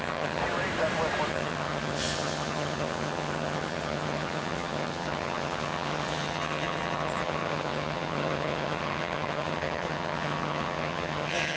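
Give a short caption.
Steady rumble and hiss of airliner jet engines at taxi power, mixed with road traffic hum.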